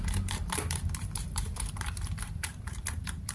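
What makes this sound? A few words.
fork stirring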